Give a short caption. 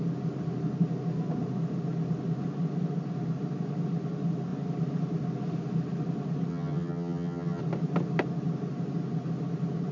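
A car's engine idling steadily, heard from inside the parked car's cabin.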